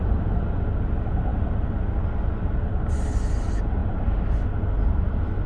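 Steady low rumble inside a stopped car: the Hyundai's engine idling under the noise of cross traffic passing in front. A short hiss comes about three seconds in.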